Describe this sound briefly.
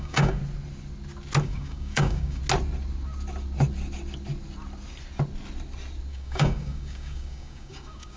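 Sharp metal clicks and knocks as hydraulic hose fittings are handled and pushed into the tractor's rear remote quick couplers.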